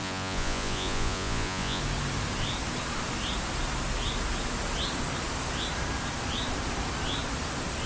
Bergerac, France - Wind and train in the distance
Recorded using a H4n